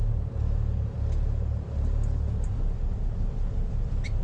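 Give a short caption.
The trawler's engine running steadily at low speed, a continuous low rumble with a fine even pulse, as the boat manoeuvres slowly into its slip.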